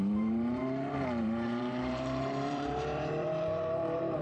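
Ferrari 458 Italia's V8 engine accelerating hard: the revs climb, drop at an upshift about a second in, climb again, and fall near the end.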